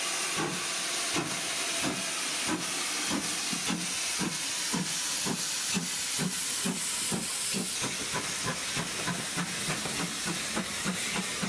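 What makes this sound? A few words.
steam locomotive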